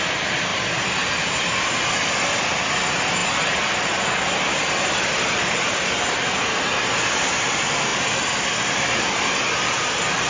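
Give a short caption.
Jet airliner engines running, a loud steady rush with a faint high whine on top.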